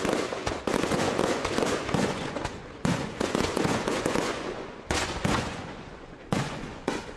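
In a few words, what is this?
fireworks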